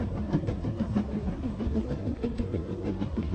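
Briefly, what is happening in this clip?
LMS Black Five two-cylinder 4-6-0 steam locomotive working hard, its rapid exhaust beats growing louder as it approaches.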